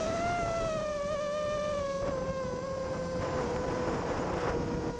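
ImmersionRC Vortex 250 Pro quadcopter's motors and propellers whining in flight, heard from the onboard GoPro. The pitch rises a little about half a second in, then drifts slowly down, with two stretches of rushing air noise in the middle.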